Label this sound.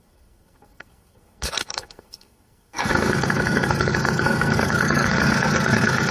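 ATV engine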